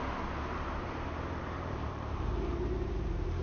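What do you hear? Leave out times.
Turbocharged five-cylinder engines of modified Mk2 Ford Focus RS and ST hatchbacks accelerating away, the revs climbing and dropping several times through gear changes.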